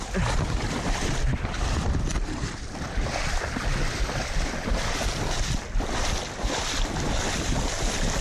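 Legs splashing and churning through knee-deep muddy water while running through a flooded pit, with wind buffeting the microphone. Near the end the splashing drops off as the runner steps out onto mud.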